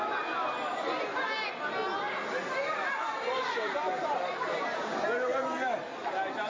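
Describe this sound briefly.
Many voices shouting and talking over one another, a dense loud crowd of actors on a stage in a large hall.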